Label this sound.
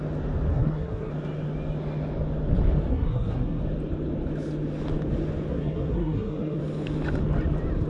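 trolling motor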